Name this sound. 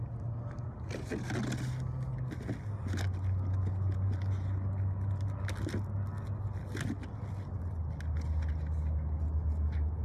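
plastic packaging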